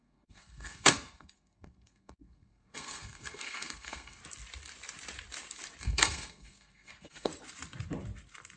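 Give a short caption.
A padded plastic mailer being cut open with scissors and handled: the mailer rustles as the blades work, in long noisy stretches broken by short pauses. A few sharp knocks come through.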